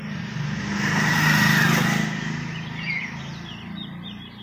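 A passing motor vehicle's engine, growing louder to a peak about one and a half seconds in, then fading away.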